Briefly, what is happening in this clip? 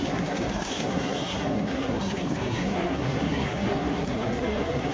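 Two diesel-electric locomotives, Housatonic Railroad 3600 and ex-Bangor & Aroostook 22, passing close by with a loud, steady engine rumble and scattered sharp clicks.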